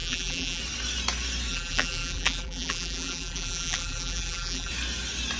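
Pepper mill grinding pepper: a steady grinding hiss with a few light clicks.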